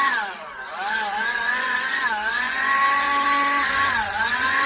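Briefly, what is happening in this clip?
Leaf blower running at high speed, its pitch dipping briefly and climbing back again several times as the throttle is eased and squeezed.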